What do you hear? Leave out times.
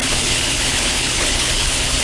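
Steady hiss with a low hum: background room noise.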